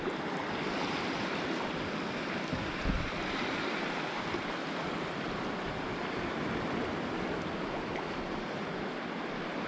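Steady wash of shallow reef water and surf, with an uneven low rumble of wind on the microphone.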